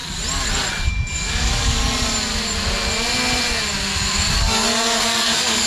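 MJX Bugs 3 quadcopter's brushless motors and propellers whirring in flight. The pitch wavers up and down as the throttle changes, and the sound grows louder toward the end as the drone comes close.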